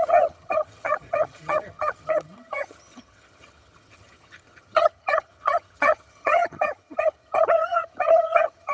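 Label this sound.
beagle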